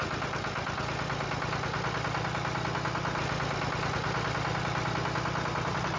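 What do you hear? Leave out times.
Engine idling with a fast, even chug over a steady low hum.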